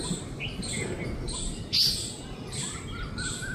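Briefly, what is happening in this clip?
Birds calling.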